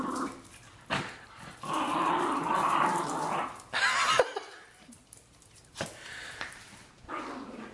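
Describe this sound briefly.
Small dog growling in long rough spells while tugging on a cloth toy in play tug-of-war.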